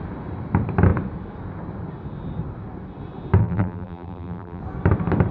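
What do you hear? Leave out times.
Aerial firework shells bursting.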